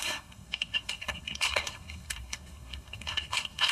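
Irregular small clicks and taps of a screwdriver and hard plastic parts being handled while a polymer 50-round drum magazine is taken apart, with a few louder knocks about one and a half seconds in and near the end.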